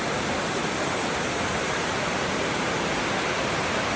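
Steady rush of an underground cave stream pouring over rocks and a low concrete weir.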